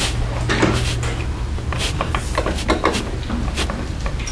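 Scattered light clicks and knocks from hands and a tool working at a Ford tractor's dash, over a steady low hum. The engine is not running.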